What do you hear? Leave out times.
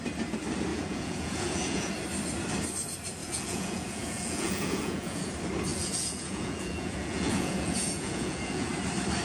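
Double-stack intermodal freight cars rolling past at speed: a steady rumble of steel wheels on rail with repeated clicks over the rail joints and brief high metallic squeals now and then.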